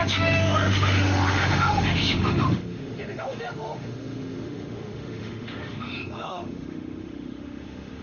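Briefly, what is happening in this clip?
A man wailing in loud, wordless mock crying.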